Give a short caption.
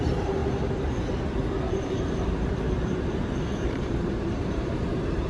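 Kawasaki R211A subway car running between stations, heard from inside the car: a steady rumble of wheels on the rails and running gear, with a few brief clicks.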